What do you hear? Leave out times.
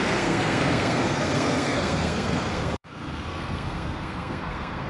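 Airbus A320-family jet airliners on low landing approach.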